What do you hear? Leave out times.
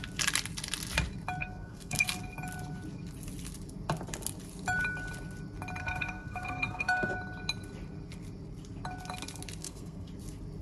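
Cutlery clinking and scraping on plates and glassware during a meal, with many separate sharp clicks. A bell-like ringing tone comes and goes several times.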